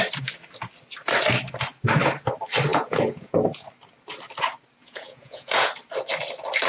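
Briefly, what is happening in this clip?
Hands opening a sealed hockey card box and its foil card pack: cardboard and foil wrapper pulled and torn open, in irregular bursts of tearing and crinkling with short pauses.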